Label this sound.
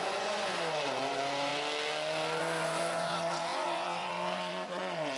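race car engine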